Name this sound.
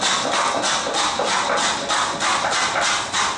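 hand tool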